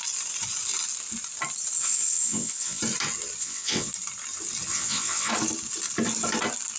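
T-bone steaks sizzling on the hot plate of an electric Foodi indoor grill as they are flipped over mid-cook, with a steady high hiss and scattered clicks and scrapes of a metal fork against the grill pan.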